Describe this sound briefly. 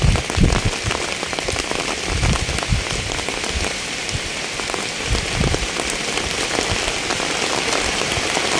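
Steady rain falling on a surface: an even hiss with scattered drop ticks.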